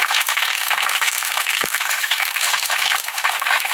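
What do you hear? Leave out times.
Spring rolls deep-frying in hot oil, a steady crackling sizzle.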